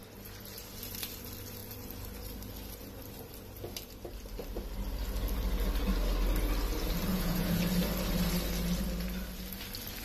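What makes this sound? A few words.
frying fish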